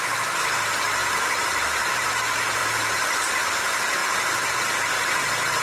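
A steady machine-like hum and hiss with no distinct strokes, from a running motor or fan.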